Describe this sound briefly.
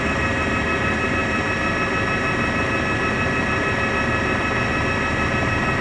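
A steady mechanical hum and whine.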